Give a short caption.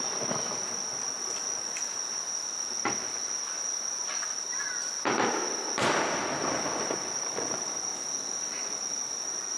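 Aerial fireworks shells bursting: about a dozen sharp booms at uneven intervals, several trailing off in a long rumble.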